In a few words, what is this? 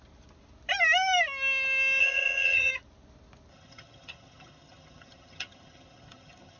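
dog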